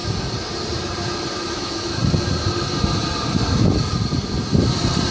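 LNER B1-class 4-6-0 steam locomotive running slowly into a station platform with its coaches, a steady rumble with a hiss above it that grows louder from about two seconds in as it approaches.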